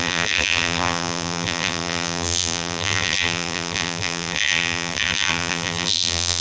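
Small screwdriver clicking and scraping in the slots of a pressure pot's pop-off valve as it is turned counterclockwise to loosen the valve spring: scattered light metal ticks. Near the end a steady hiss of compressed air begins.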